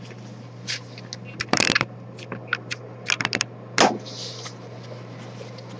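Scattered sharp clicks and scrapes of a scraper blade prying 3D-printed plastic parts off a perforated printer build plate. The loudest cluster comes about one and a half seconds in, and the clicks stop about four and a half seconds in, leaving a faint steady low hum.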